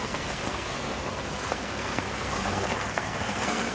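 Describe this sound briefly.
A car engine running at low speed, with a steady wet hiss of tyres through slush.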